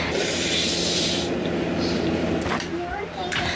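Aerosol hair product spraying: one hiss of about a second, then a shorter second spray, followed by a couple of clicks near the end.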